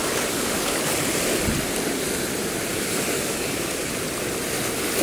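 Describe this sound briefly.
Sea surf washing steadily, a continuous rushing noise, with wind buffeting the microphone.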